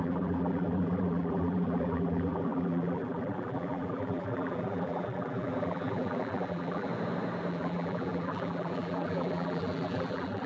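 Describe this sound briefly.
Cirrus SR22's six-cylinder piston engine and propeller, heard from inside the cabin, running steadily at approach power.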